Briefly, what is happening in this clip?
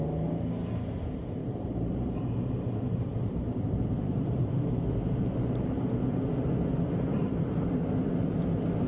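Suzuki Alto Turbo RS's 660 cc turbocharged three-cylinder engine and tyre noise heard inside the cabin.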